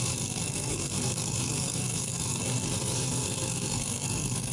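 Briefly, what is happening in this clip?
A small ultrasonic cleaner running with its liquid-circulation pump: a steady mechanical hum and hiss with several steady tones.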